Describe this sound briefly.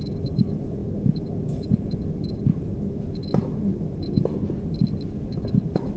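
TERRA radiation dosimeter chirping at random intervals, each short high beep marking a registered particle, while it reads about 2 µSv/h on radioactively contaminated moss. Under it is a low handling rumble, with a couple of knocks.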